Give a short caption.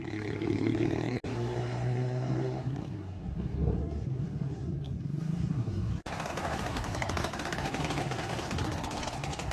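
Vintage racing motorcycle engines running and revving, heard in short shots that cut off abruptly several times.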